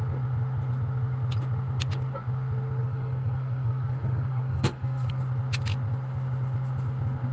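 A steady low hum with a fainter higher tone over it, broken by a few short, light clicks.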